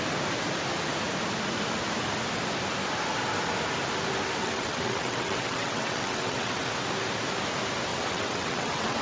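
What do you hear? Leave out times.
Steady rushing noise, even and unbroken, like running water or a strong air flow.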